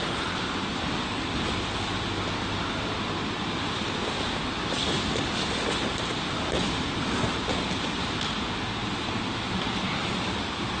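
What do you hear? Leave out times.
Grappling on a padded mat against a steady background hiss.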